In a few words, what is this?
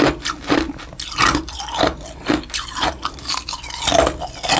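ice chewing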